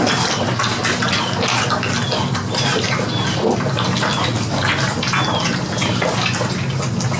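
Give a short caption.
A litter of 4-week-old golden retriever puppies lapping milky gruel from stainless steel feeding pans: many small tongues at once, making a continuous, irregular wet clicking and slurping, with a few louder knocks.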